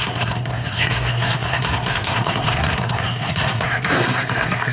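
Wire whisk beating mayonnaise and soy sauce in a stainless steel bowl: a fast, steady run of light clicks as the wires strike the metal.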